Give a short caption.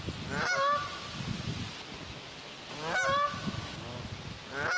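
Canada goose honking.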